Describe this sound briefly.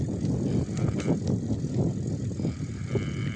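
Wind buffeting the microphone and tyre rumble while riding a bicycle along a paved path, a rough, uneven low roar.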